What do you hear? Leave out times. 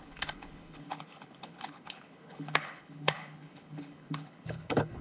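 Scattered light clicks and taps of hands handling lamp wire and small plastic light fittings.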